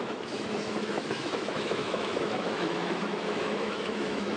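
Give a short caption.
Freight train of insulated boxcars rolling past close by: a steady rumble and rush of steel wheels on rail with a clickety-clack over rail joints.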